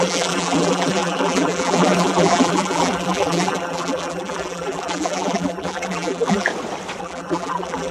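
Steady wash of sea water.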